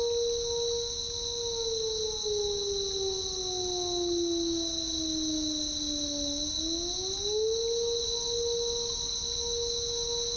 Midnight on Turkey Point. Salt marsh. The trickling sound is hundreds of small fish jumping from the marsh stream's surface. An unheard Perseid meteor streaked overhead.